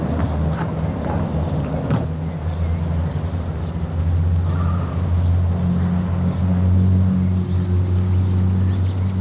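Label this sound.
car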